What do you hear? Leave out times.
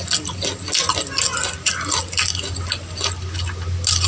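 Close-up crunchy chewing of raw basmati rice and baby carrot.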